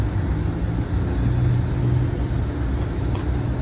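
Car engine idling, a steady low hum and rumble heard from inside the cabin.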